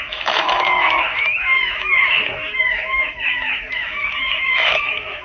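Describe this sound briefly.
A dense chatter of many birds calling at once: short, overlapping chirps and clucks that keep up without a break.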